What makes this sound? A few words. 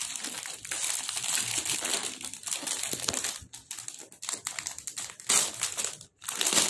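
plastic bag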